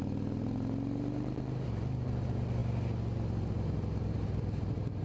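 Yamaha V-Star 650's V-twin engine pulling under way, heard through a helmet-mounted microphone. Its note rises for the first couple of seconds, drops about two seconds in, then runs steady.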